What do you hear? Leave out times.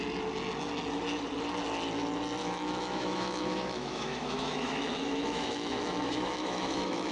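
Open-wheel modified race cars running at racing speed around a short oval, their engines swelling and fading again and again as the cars go by, the pitch dropping as each passes.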